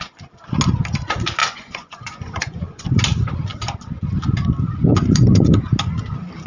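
Metal clicks and taps of a 10 mm L-shaped socket wrench tightening the bolts on the carburetor's intake pipe of a 70 cc motorcycle engine, with dull handling noise in between.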